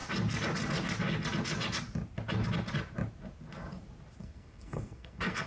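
Scratch-off lottery ticket being scratched: quick, rapid scraping strokes across its coating for about two seconds, a few more strokes, a pause of about two seconds, then another short run of scraping near the end.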